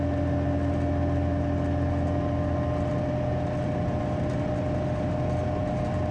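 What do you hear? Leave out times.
New Flyer D40LF diesel city bus heard from inside the passenger cabin while driving at a steady speed: a constant low engine drone with a steady whine riding above it.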